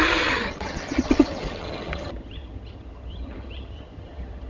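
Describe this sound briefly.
Outdoor bird ambience.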